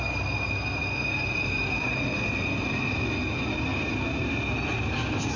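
Loud, steady crowd noise in a ballroom, with a high-pitched squeal held unbroken throughout.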